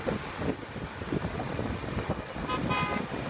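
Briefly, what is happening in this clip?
Steady wind and road noise from travelling at speed along a highway.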